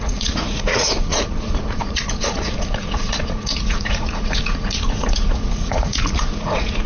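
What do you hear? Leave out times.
Close-miked eating sounds: chewing and biting braised meat, pulled apart with plastic-gloved hands, with many scattered sharp clicks over a steady low hum.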